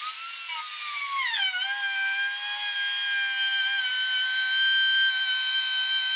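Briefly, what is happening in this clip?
Plunge router with a half-inch bit running and cutting a curved slot into a board.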